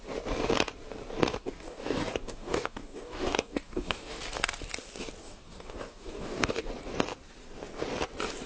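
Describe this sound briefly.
Shaved ice crunching and being chewed close to a clip-on microphone: a dense, continuous run of crisp crackles and crunches with each mouthful.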